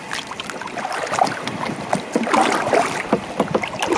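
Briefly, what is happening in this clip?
Kayak paddle strokes in the water: irregular splashes and drips, with light knocks against the kayak.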